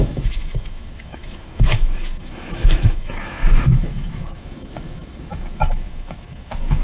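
A few light knocks and scattered faint clicks at a desk, spaced irregularly a second or so apart, with small sharp clicks in the second half.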